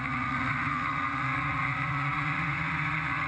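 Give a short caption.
Sport motorcycle engine running hard on a racetrack lap, its pitch slowly rising and falling through the corners.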